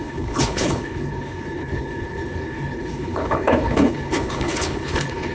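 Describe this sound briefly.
Accessories being lifted out of a foam packing insert.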